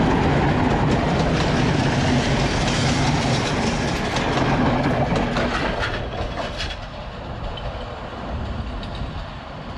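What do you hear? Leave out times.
Diesel train passing close by: engine note with wheels clicking over the rail joints.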